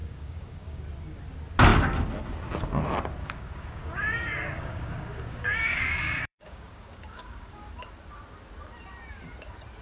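A loud thump about one and a half seconds in, then a kitten meowing twice, short high meows a second and a half apart.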